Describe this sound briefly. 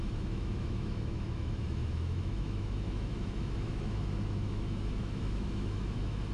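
Cessna 172S's four-cylinder Lycoming IO-360 engine and propeller droning steadily in flight, heard from inside the cabin.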